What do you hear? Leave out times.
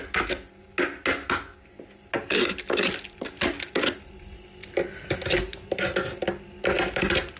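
Thick freezer frost being scraped off the inside walls of a chest freezer with a plastic scraper: rapid crisp, crunchy scratching strokes in runs.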